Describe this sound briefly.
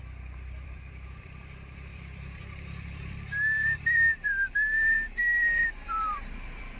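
Whistling over a low rumble.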